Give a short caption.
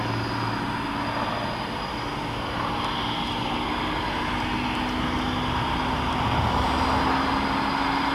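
Vintage piston-engined propeller aircraft flying past.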